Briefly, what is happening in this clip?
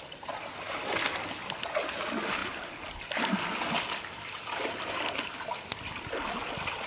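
Water splashing and trickling.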